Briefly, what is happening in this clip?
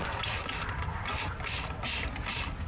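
A hand-held painting tool scraped and dabbed over wet acrylic paint on sketchbook paper.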